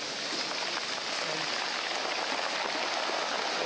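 Shallow ocean surf washing over the beach: a steady hiss of foaming water.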